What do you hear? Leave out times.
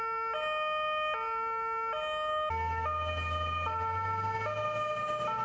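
Police armoured truck's two-tone siren alternating steadily and rapidly between a high and a low note.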